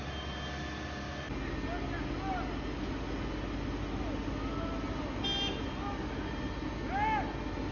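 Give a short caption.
Diesel engines of road-paving machinery (asphalt rollers, a paver and a dump truck) running steadily.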